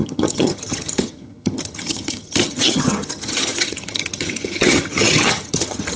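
Paper tape being peeled and torn off a parcel wrapped in thin plastic, the plastic crinkling under the hands. The rustles and sharp rips come irregularly, with a short pause about one and a half seconds in.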